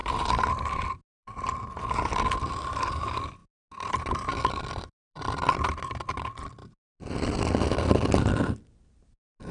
Sound effects > Natural elements and explosions
Rock sliding
A medium sized rock slinding on concrete